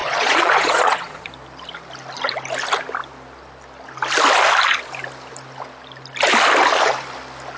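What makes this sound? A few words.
breathing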